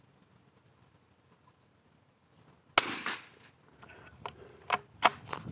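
A single .22 long rifle shot from a CZ Brno Model 4 bolt-action rifle about halfway in: a sharp crack with a short echo. About a second later come four quick metallic clicks as the bolt is worked to eject the case and chamber the next round.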